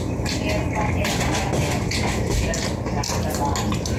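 Spoon and fork clicking and scraping against a plate as pasta is scooped up, a string of short, sharp clicks, with faint voices in the background.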